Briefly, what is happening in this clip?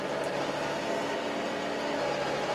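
2021 Kubota MZ755 tractor's diesel engine running steadily, heard from inside the closed cab while the tractor drives through tall grass, with scattered light ticks and crackles over the engine note.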